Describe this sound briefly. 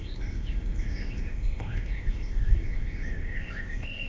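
Birds chirping and twittering continuously, many short quick calls overlapping, over a low rumble of outdoor background noise.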